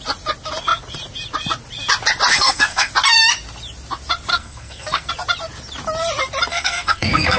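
Chickens clucking in a string of short, sharp calls. A louder outdoor background with other bird chirps comes in near the end.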